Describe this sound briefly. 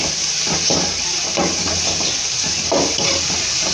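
Chopped onions, tomatoes and green chillies sizzling in oil in a metal kadai as the ginger-garlic paste is sautéed in, with a steady hiss throughout. A ladle stirs and scrapes against the pan in many quick, irregular strokes.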